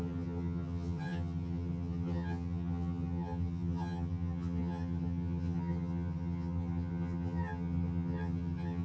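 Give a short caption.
Diesel railcar running along the line, its engine note slowly climbing as it picks up speed.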